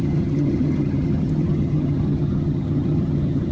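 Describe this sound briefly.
Steady low rumble of a jet airliner's engines and airflow, heard from inside the passenger cabin.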